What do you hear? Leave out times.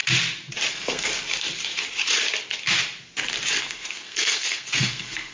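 Clear plastic bags full of small plastic bricks crinkling and rattling as they are handled, with several sharper knocks as bags are set down on a wooden floor.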